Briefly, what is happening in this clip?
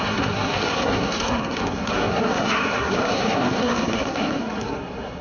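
BushRoller, a heavy diesel machine pushing a large bladed steel roller drum, running under load while the drum crushes bush.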